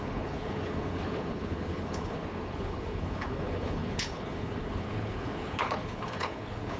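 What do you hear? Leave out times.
Scattered light clicks and taps from hands handling the wiring and plastic fittings inside an opened instant electric water heater.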